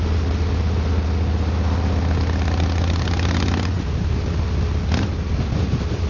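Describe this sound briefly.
Harley-Davidson Heritage Classic 114's Milwaukee-Eight 114 V-twin running under way, a steady low engine note.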